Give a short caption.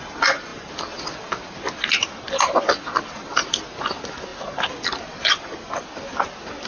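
Close-up chewing and wet lip smacking of a person eating luchi dipped in mutton curry by hand.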